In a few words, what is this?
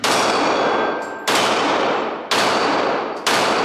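pistol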